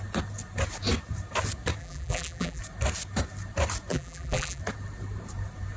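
Hands stretching and folding a wet, high-hydration pizza dough (75% water) on a wooden board: a string of soft, irregular slaps, squelches and pats, several a second, over a faint low hum.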